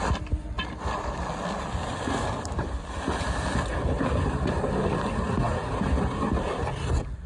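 Push broom shoving wet snow along a paved path, the bristles scraping over the pavement in a run of uneven strokes, with a louder knock near the end.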